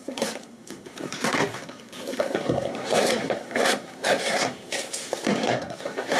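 A cardboard action-figure box being opened by hand: irregular scrapes, taps and rustles of cardboard and packaging being pulled apart and handled.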